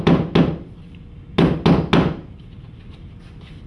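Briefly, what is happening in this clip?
Hammer nailing the top edge of a faux-stone cladding panel: two single blows.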